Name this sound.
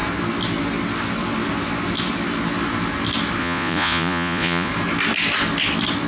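computer mouse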